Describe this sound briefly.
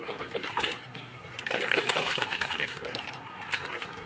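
Muddy water splashing and sloshing in a plastic basin as a hand scrubs a plastic toy vehicle under the surface, in uneven bursts that come and go.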